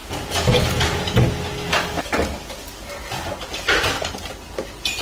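Scattered faint knocks and clicks of household objects being handled and set down, about half a dozen, the sharpest about three and a half seconds in, over a faint steady hum.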